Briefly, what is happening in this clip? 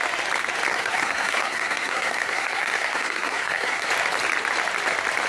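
Large crowd applauding steadily after a speech.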